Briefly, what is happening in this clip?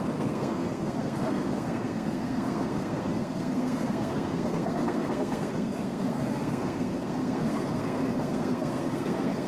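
Container freight train's wagons rolling past close by: a steady rumble and clatter of wheels on rail.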